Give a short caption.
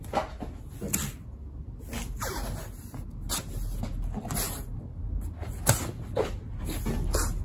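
Masking tape on a steel door's glass edge being rubbed down by hand: a series of short, irregular swishing rubs.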